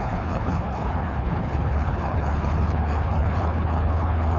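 Steady city ambience from among high-rise blocks: a low hum of distant traffic with an even wash of noise over it, and faint short high chirps scattered through.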